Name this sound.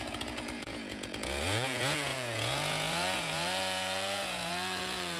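chainsaw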